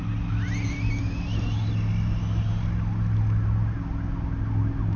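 Electric motor and drivetrain of a Vkar Racing Bison RC truck whining as it drives, the pitch climbing sharply about half a second in as it accelerates, then rising and falling with the throttle. A steady low hum sits underneath.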